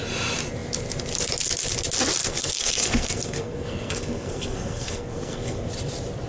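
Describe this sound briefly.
Bowman baseball card packs being torn open.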